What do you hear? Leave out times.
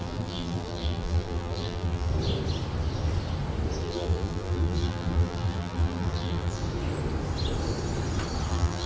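Many short bird chirps scattered throughout, over a steady low rumble and hiss.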